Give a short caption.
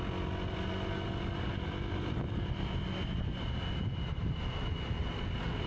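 Honda scooter engine running at riding speed, with wind and road noise.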